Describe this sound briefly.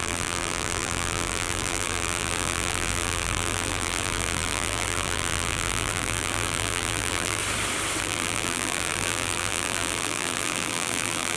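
Shallow stream rushing over a small rocky cascade: a steady hiss of flowing water.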